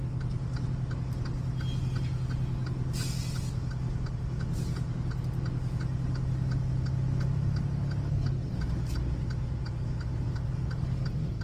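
Semi-truck diesel engine idling steadily, heard from inside the cab as a low hum with a faint regular ticking of about two or three a second. A brief hiss comes about three and a half seconds in.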